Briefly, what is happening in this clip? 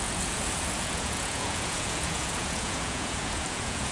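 Steady rain, an even hiss with a few faint ticks of drops.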